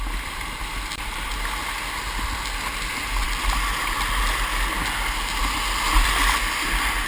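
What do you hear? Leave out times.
Whitewater rushing through a class II–III rapid, heard from a kayak running it: a steady hiss of moving water with a low rumble underneath.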